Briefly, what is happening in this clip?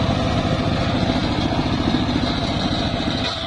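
Homemade circular sawmill running steadily: its engine drives the big saw blade, which gives a steady high whine over the engine's hum.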